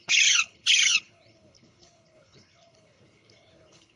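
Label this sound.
parakeet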